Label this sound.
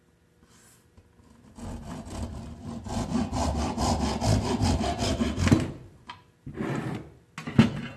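hand saw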